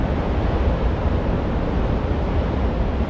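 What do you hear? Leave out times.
Steady rushing of a large cruise ship's churning, foaming stern wake, with a low rumble underneath.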